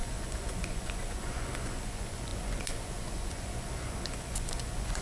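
Fingers with long nails squeezing a silicone pimple-popping toy, giving a scattered handful of small sharp clicks and soft squishes, a few more of them near the end, over a steady low hum.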